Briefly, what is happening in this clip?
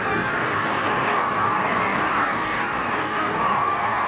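Steady rush of passing road traffic, an even continuous noise without sudden events.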